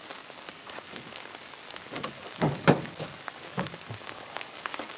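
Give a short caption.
Steady rain falling on leaf litter, with many separate drops ticking on top of an even hiss.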